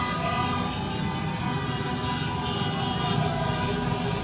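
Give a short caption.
Many car horns honking in long, overlapping blasts over a crowd's voices.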